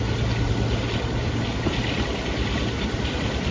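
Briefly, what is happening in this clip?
Class 52 diesel-hydraulic D1015 'Western Champion' running along the line: a steady low drone from its twin Maybach engines, mixed with wheel and rail rumble and clatter, heard from an open window of the train.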